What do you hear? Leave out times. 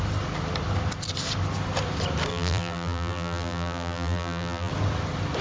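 Steady low mechanical rumble, with a few light clicks and rustles scattered through it.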